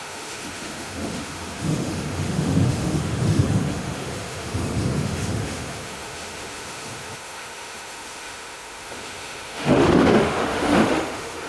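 Steady rain with thunder: a low rolling rumble builds about one and a half seconds in and lasts several seconds, then a sudden, louder and sharper thunderclap comes about nine and a half seconds in.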